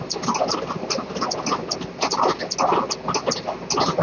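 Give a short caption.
Dent detent-escapement pocket watch movement ticking, a rapid, even run of sharp ticks picked up close over a rough background hiss.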